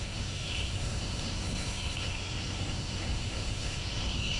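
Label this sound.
bird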